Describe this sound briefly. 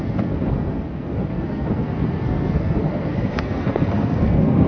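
Wind buffeting the microphone of a paraglider in flight.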